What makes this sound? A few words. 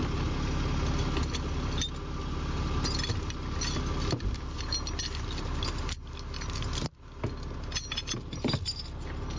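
tow truck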